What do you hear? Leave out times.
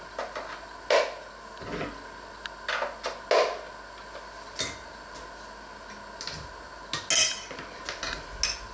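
Sharp clicks and clatter of plastic and metal as an electric hand mixer is handled and its wire beaters are fitted.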